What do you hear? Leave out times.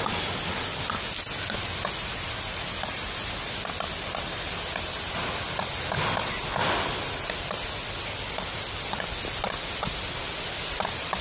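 Irregular sharp taps and knocks, a couple of dozen of them, some in quick pairs: Indian peafowl striking with their beaks at a snake on dry bare ground.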